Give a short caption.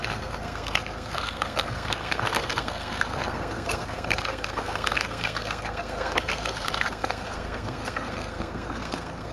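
Ferguson plough body cutting through the ground: soil, clods and stubble scraping and crackling against the steel as the furrow is turned, a dense steady rush broken by frequent sharp snaps.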